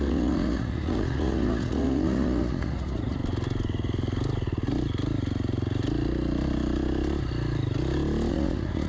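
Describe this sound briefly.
Dirt bike engine running under constant throttle changes.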